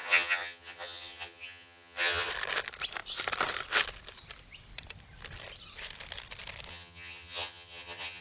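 Plastic bag of brownie mix crinkling and rustling as it is handled and cut open with a knife: irregular crackles and scrapes, loudest between about two and four seconds in.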